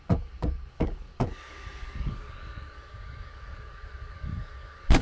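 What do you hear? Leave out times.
Antique triple-barrelled percussion-cap pistol being fired.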